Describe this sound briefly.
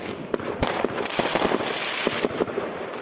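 Fireworks going off in a dense, continuous barrage of bangs and crackles.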